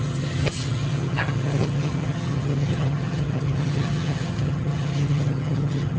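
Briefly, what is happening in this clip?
A steady low mechanical hum runs throughout, with a few short clicks and rustles as a hand feeds an air-spring air line behind the rear tyre and wheel-well liner.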